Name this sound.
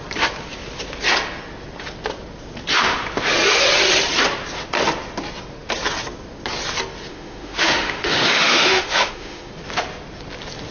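filler knife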